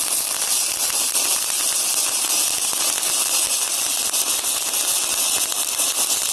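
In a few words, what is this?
welding arc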